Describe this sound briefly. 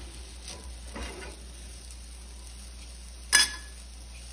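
Chickpea-flour vegetable fritters sizzling steadily in hot oil in a frying pan, with a metal spatula knocking and scraping against the pan now and then as they are turned.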